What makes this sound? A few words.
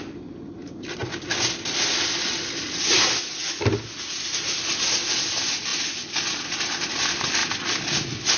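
aluminium foil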